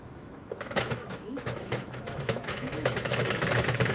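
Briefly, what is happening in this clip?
Sentro knitting machine being hand-cranked: its plastic needles clatter rapidly as the ring turns.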